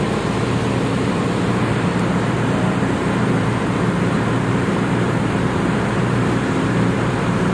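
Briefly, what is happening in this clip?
Ship's engine-room machinery running: a loud, steady drone with a constant low hum.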